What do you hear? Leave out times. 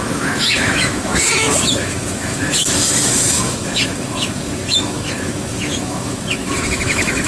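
Seal point Siamese kitten calling at birds outside the window: short meows and chirps, about five calls spread out with pauses between them.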